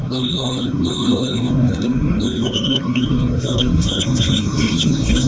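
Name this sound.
robin nestlings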